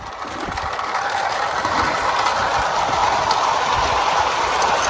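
Clockwork 0 gauge Walker-Fenn 4-6-0 tank locomotive and its long rake of fish vans running over the track: a steady rolling rush with faint scattered clicks, growing louder over the first couple of seconds.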